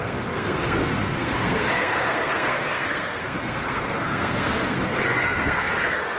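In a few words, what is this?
freight train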